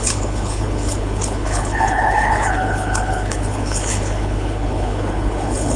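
Spatula stirring a thick cinnamon paste in a bowl: faint, repeated soft scraping strokes. About one and a half seconds in, a short pitched call sounds in the background for about a second and a half.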